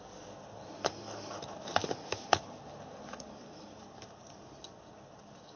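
A handful of small, sharp clicks and taps, bunched between about one and two and a half seconds in, then two fainter ticks near the end: hands handling a 550-size brushed electric motor and its wire leads with metal bullet connectors.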